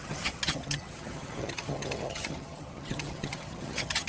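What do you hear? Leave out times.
Camera shutters clicking at irregular moments over a low steady rumble of outdoor background noise.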